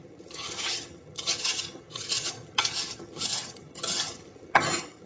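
Flat of a knife blade pressed and dragged over garlic and coarse sea salt on a wooden chopping board: a gritty crunching scrape with each stroke, about eight strokes at a steady pace, with a few sharp clicks of the blade on the board, the loudest a little after four and a half seconds in. The crunch is the coarse salt grinding the garlic into a paste.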